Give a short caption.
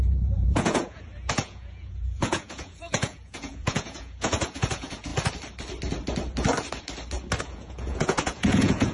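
Shipboard machine-gun fire at night against attacking sea drones.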